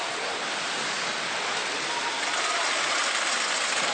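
Water slides running: a steady rush of water pouring down the tube slide runouts into the splash pool, with faint voices in the background.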